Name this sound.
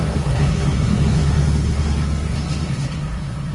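ladle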